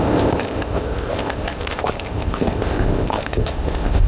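Shallow creek water splashing and gurgling at the water's edge as a small brook trout is lowered back in by hand and released, with scattered small clicks and drips.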